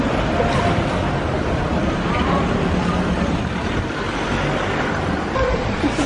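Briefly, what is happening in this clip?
City street traffic: a steady rumble of passing vehicles, with a car driving past close by.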